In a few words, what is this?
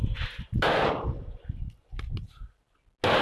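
demolition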